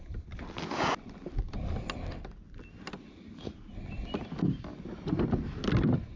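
Handling noise of fishing gear in a kayak: irregular knocks, clatters and scrapes, with a short rushing scrape about half a second in and a few heavier thumps around the middle.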